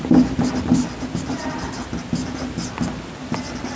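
Marker pen writing on a whiteboard: faint, short scratching strokes and taps of the felt tip on the board, a little louder in the first second.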